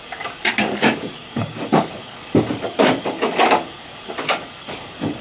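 Irregular clicks and knocks of hand tools and a distributor being handled and set down on a workbench, with the loudest knocks a little past the middle.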